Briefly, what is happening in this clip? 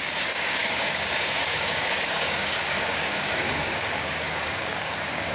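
Marinated chicken pieces deep-frying in a kadhai of hot oil, the oil sizzling and bubbling steadily.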